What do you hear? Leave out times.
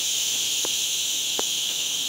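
Steady, high-pitched chirring of insects, with a few faint clicks.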